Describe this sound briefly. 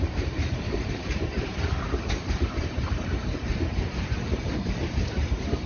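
GE diesel-electric locomotives of a loaded iron-ore train running past close by with a heavy low engine drone.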